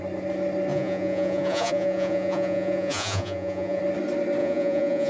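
MIG welder tack-welding thin steel rod: three short crackling bursts of the arc, one at the start, one near two seconds in and one a little past three seconds in, over a steady hum.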